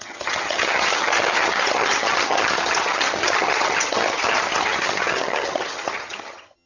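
Audience applauding: many hands clapping in a dense patter, tapering off and cutting off near the end.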